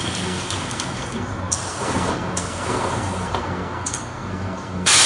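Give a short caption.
Air-bag suspension on a Chevrolet S10 pickup.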